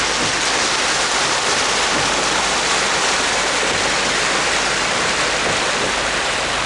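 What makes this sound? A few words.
floodwater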